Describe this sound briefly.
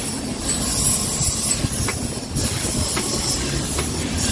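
Steam train running on the rails, with a steady low rumble and a hiss of steam.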